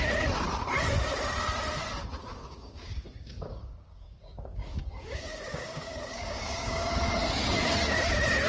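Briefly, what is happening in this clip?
Losi Super Baja Rey 1/6-scale RC truck's brushless electric drivetrain whining as it drives over grass, the pitch and loudness rising and falling with the throttle.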